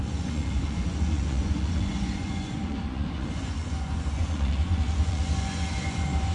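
Container train shunting slowly behind TasRail TR class diesel-electric locomotives: a steady low rumble of the engines and rolling wagons, with a thin faint wheel squeal from the curve that grows louder near the end.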